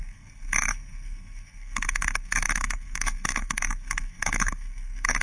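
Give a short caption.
Light single-engine airplane's piston engine running at low power during the landing rollout, under heavy, irregular rattling and knocking from the shaking cabin and headrest-mounted camera.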